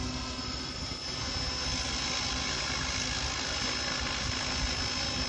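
Radio-controlled helicopter flying a slow pirouette overhead: its rotor and motor give a steady, even drone.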